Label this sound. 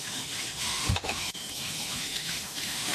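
kitchen tap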